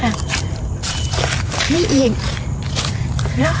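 Footsteps and crackles in dry leaf litter: several sharp ticks and crunches, under brief phrases of a woman speaking Thai, with a steady low rumble on the microphone.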